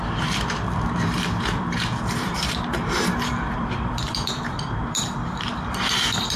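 Close-up chewing of a crisp lettuce wrap, with irregular crunching crackles. About six seconds in, chopsticks scrape and click against a porcelain rice bowl as rice is pushed into the mouth.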